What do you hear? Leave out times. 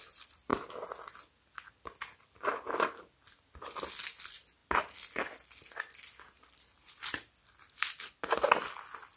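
Slime being pressed and worked by hand, making a dense, irregular run of crackling, crinkly squishes and crunches.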